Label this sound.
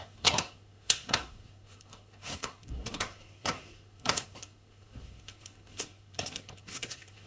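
wall backplate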